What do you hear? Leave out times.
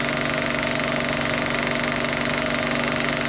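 A small machine running with a fast, even clatter under a steady hum.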